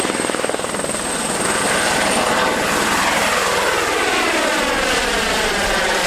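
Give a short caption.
Turbine helicopters in flight. First a Bell UH-1-type helicopter runs steadily at lift-off, its two-blade rotor and turbine making one even, pitched sound.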